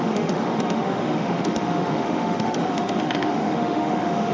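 Steady background hiss and hum with a faint high tone, broken by short, light clicks of a computer mouse and keyboard every so often as objects are selected and copied in CAD software.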